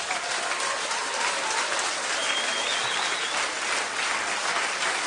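A live theatre audience applauding steadily, with laughter mixed in.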